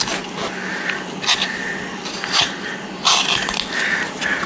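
Hand carving gouge cutting into hard wood: a few short, sharp crunching cuts as chips break away, one about one and a half seconds in, another a little later, then a quick run of small cuts past the middle.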